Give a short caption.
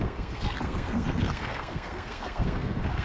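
River water rushing and splashing around a paddled boat on a moving current, with wind buffeting the microphone. The sound is loud and uneven throughout, with short splashes scattered through it.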